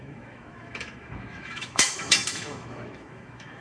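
Two sharp hard clacks about a third of a second apart, about two seconds in, over low room chatter.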